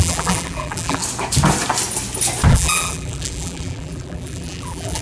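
Young Chinese Shar-Pei puppies, eyes barely open, giving three short cries: right at the start, about 1.5 s in, and the loudest about 2.6 s in.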